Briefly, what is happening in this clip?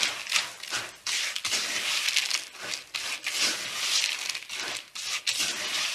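Spoon stirring crumbled cookies coated in thinned condensed-milk syrup in a plastic tub: irregular scraping and rustling strokes.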